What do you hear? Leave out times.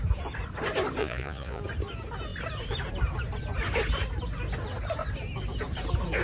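A flock of chickens, hens and roosters together, clucking and calling steadily, with a few louder sharp sounds scattered through.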